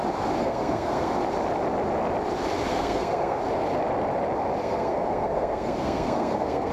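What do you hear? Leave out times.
Steady rush of wind and road noise on a GoPro's microphone from a Honda CBR600RR sport bike cruising at speed, with no clear engine note standing out of it.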